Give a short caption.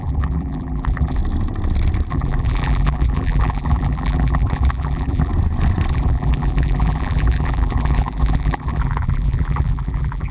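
Mountain bike rolling fast down a dirt trail, heard through a bike-mounted GoPro: steady wind rumble on the microphone mixed with tyre and trail noise.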